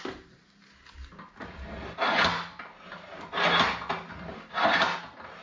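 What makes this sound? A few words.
loom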